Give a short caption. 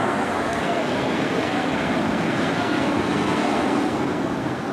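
Road traffic going by: a steady wash of engine and tyre noise that swells slightly as vehicles pass.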